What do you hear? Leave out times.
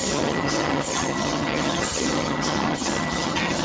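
Automatic tube filling and sealing machine running: a steady mechanical clatter of rapid, repeated clicks and knocks, with short airy hisses and a steady high tone throughout.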